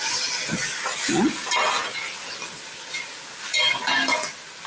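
Spatula stirring chicken pieces in a stainless steel pot, with several short scrapes and clinks against the pot and a faint sizzle under them.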